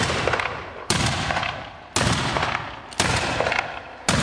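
Black-powder muskets fired one after another as a salute: five shots about a second apart, each a sharp crack with a long echoing tail.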